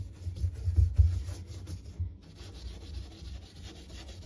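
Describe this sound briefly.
A brush scrubbing a washing machine's rubber door seal coated in cream cleanser.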